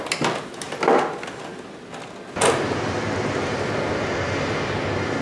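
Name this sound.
ambient noise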